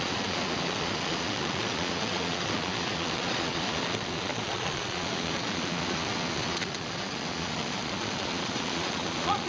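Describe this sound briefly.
Whitewater rapid: river water pouring over a small drop and around boulders, a loud, steady rushing roar.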